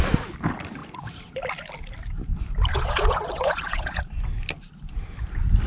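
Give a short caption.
Shallow water sloshing and trickling around a wading angler's legs.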